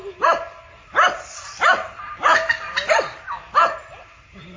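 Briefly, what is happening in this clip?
A dog whining, one long falling whine.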